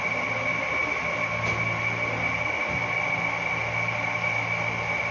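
Steady machine hum with a constant high whine, as from a running electric motor.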